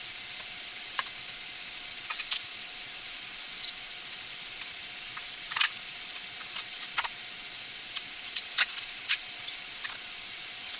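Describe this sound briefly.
Books being handled, set down and slid onto a bookshelf: scattered light knocks and clatters at irregular times, over a faint steady hum.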